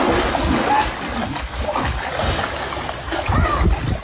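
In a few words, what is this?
water splash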